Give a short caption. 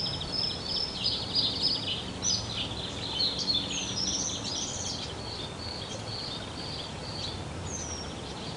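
Wild songbirds singing: a busy mix of high chirps, short whistles and quick sweeping notes, with two bursts of rapid high trills.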